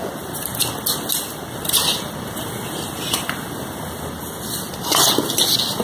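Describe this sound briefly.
A few scattered light clicks and small handling noises.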